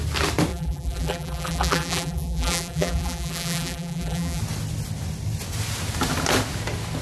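Bubble wrap and plastic packing crinkling and rustling as it is pulled apart and cut open by hand, with scattered sharp crackles, the loudest one near the end.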